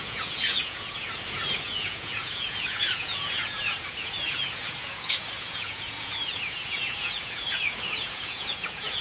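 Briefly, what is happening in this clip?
A flock of chickens feeding at a trough, clucking and chirping in many short overlapping high notes.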